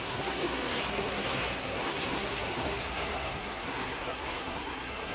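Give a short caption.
JR Central 383 series tilting electric limited express train passing at speed.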